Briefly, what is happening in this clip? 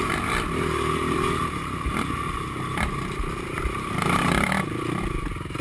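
Honda TRX450R quad's single-cylinder four-stroke engine at racing pace, its revs rising and falling over and over as the rider works the throttle and gears. Short knocks and rattles from the machine crossing rough ground come through with it.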